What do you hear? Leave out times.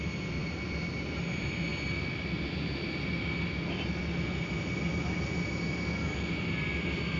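Tu-154 airliner's rear-mounted jet engines at climb power just after takeoff, heard inside the passenger cabin: a steady drone with a constant high whine over a low hum.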